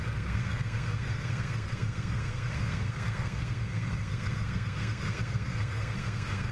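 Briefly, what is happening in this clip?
Motorcycle engine running at a steady highway cruise, a constant low drone with wind and road noise rushing over a microphone mounted on the bike.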